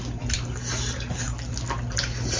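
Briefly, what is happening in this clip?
Close-miked mukbang eating sounds: wet squishing and smacking as dhido and chicken are eaten by hand.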